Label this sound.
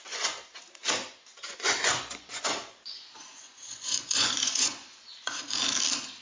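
knife carving wood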